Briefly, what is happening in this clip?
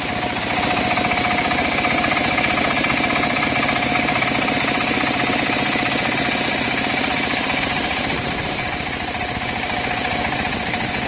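Homemade bandsaw sawmill running steadily, its blade sawing lengthwise through a teak log: a loud, even machine drone with a faint thin whine over it.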